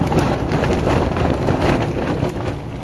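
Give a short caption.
A strong gust of storm wind buffeting the microphone.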